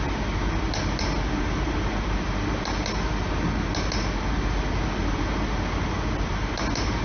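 Computer mouse button double-clicked four times, each a pair of faint sharp clicks in quick succession, over quiet room tone.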